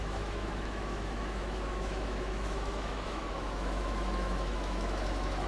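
Steady low rumble of background noise with no distinct event, a faint wavering tone drifting in and out above it.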